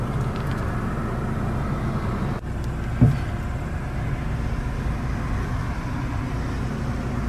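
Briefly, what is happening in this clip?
Steady low rumble of a car's engine and road noise heard inside the cabin as the car drives.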